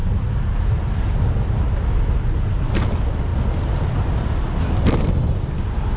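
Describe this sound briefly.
Wind rumbling on the microphone while riding a bicycle through city traffic.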